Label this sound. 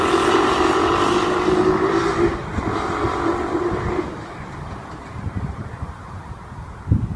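go-kart engine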